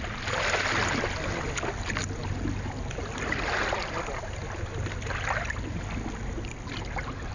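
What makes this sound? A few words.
boat wash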